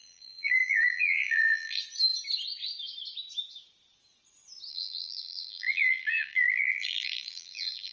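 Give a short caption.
Common blackbird singing.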